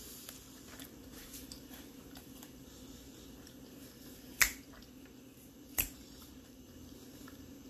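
Two sharp clicks about a second and a half apart near the middle, over a steady low hum: a metal spoon knocking against a ceramic cereal bowl during eating.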